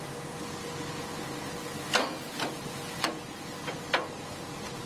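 Five sharp knocks of hand tools working on an aircraft landing-gear strut, starting about two seconds in, over a steady hiss with a faint steady hum.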